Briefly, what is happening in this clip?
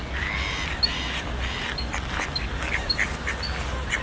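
Ducks quacking with small birds chirping, many short calls throughout, over a low steady rumble.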